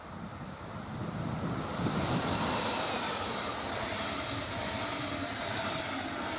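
A DB class 146 electric locomotive and its double-deck coaches pass at speed: wheels on rails make a rushing rumble that swells about one and a half seconds in and stays loud, with a faint whine falling in pitch as the train goes by.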